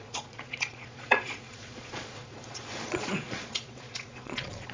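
Close-miked chewing and mouth sounds of a man eating cheesy garlic bread, with scattered small wet clicks and one sharper click about one and a half seconds in. A faint steady low hum sits underneath.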